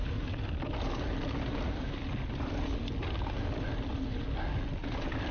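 Wind rushing over the camera microphone and a mountain bike's knobby tyres rumbling over a dirt singletrack at speed, with a steady hum underneath and a couple of sharp clicks from the bike or trail.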